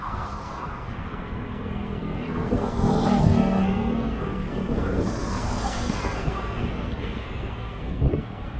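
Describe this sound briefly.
Wind rumbling and buffeting on the microphone of a moving bicycle camera, with cars passing one at a time on the adjacent road, each a swelling tyre hiss that rises and fades. A few brief low thuds from wind gusts on the microphone.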